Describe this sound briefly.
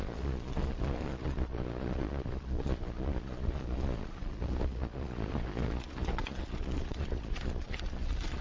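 Wind buffeting a GoPro's microphone on a mountain bike riding dirt singletrack, with the bike and tyres rattling and knocking over the rough trail.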